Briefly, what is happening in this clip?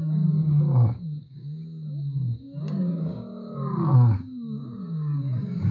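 Male lion roaring.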